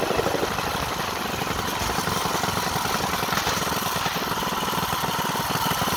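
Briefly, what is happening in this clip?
Motorcycle engine running under way as it rides along the street.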